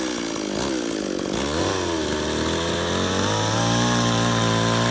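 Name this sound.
chainsaw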